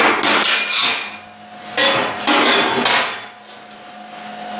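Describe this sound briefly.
MIG welder (ESAB Rebel 215ic) running ER70S-6 wire on thin stainless exhaust tubing.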